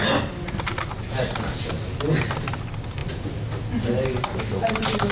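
Typing on a computer keyboard: clusters of quick key clicks near the start, around one and a half seconds in, and again near the end.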